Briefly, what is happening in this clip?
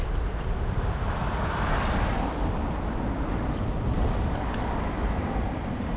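Wind buffeting the microphone of a bicycle-mounted camera while riding, over a steady rumble of tyres on the road and city traffic.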